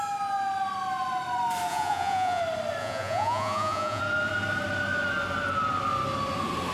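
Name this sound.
fire engine siren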